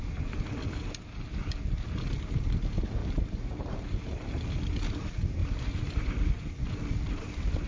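Wind buffeting the action camera's microphone and knobby mountain bike tyres rumbling over a rocky dirt trail at speed, with occasional sharp rattles and clicks from the bike over bumps.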